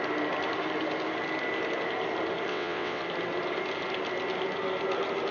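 H0-scale model train running past on its track: the small motor whirs and the wheels clatter lightly over the rails, a steady mechanical sound with faint clicks.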